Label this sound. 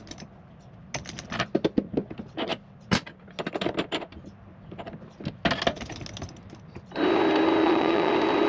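machine tool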